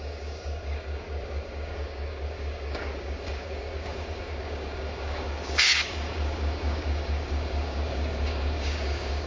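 GM-rebuilt CFR class 65 'Jimmy' diesel-electric locomotive running as it creeps forward light engine during shunting: a steady, pulsing low engine rumble. A brief sharp hiss cuts in about five and a half seconds in.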